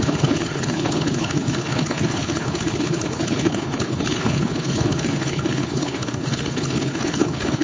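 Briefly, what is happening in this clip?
Aircraft engine mounted on a car, running steadily at idle and turning its propeller.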